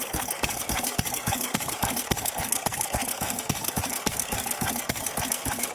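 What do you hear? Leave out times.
1926 International Harvester M Type 3 hp single-cylinder stationary engine running steadily on a petrol and kerosene mix. It gives an even, rapid, regular beat of firing strokes and valve-gear clatter.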